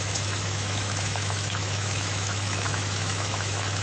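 Cooked lamb and masala sizzling and bubbling in an aluminium pot as it is fried down (bhuna), a steady crackle with small scattered pops over a low steady hum.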